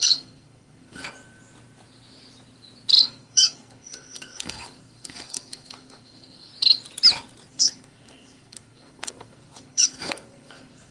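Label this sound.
finch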